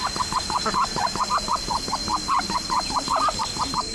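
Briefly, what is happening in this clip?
Ducks quacking: a few scattered short calls.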